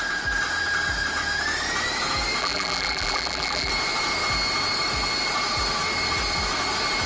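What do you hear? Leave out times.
Electric stand mixer with a wire whisk running, beating cream cheese filling in a steel bowl.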